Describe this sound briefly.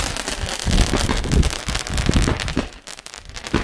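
Ground-fired consumer fireworks going off.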